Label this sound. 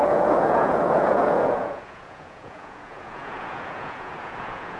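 crowd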